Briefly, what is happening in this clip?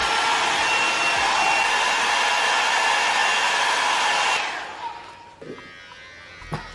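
Handheld hair dryer blowing steadily.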